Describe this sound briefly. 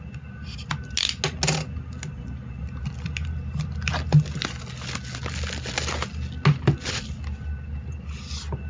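Album packaging being unwrapped and handled: scattered sharp taps and clicks.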